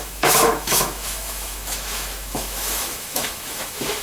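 A few short knocks in the first second as a potter's seal stamp is pressed onto the soft clay base of a hand-held pot, then faint rubbing of hands on clay.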